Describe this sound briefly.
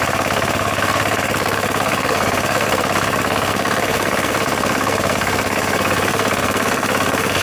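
Kirloskar power tiller's single-cylinder engine running steadily under load while its rotary tines churn through dry, stony soil.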